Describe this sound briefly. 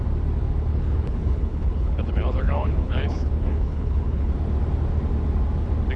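Steady low drone of a Cessna 172SP's four-cylinder engine heard in the cockpit, throttled back on final approach.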